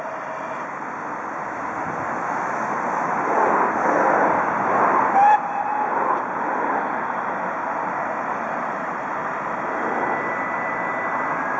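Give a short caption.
GWR 2884-class 2-8-0 steam locomotive No. 3850 pulling away from a station.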